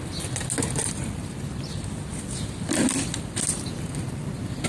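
Stray cats chewing and crunching food from a tray and off the ground: irregular small clicks and crackles, with a louder crunch about three seconds in.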